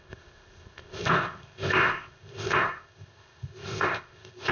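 Chef's knife cutting fresh ginger root into small pieces on a wooden cutting board: five separate chops at roughly one every 0.7 seconds, starting about a second in.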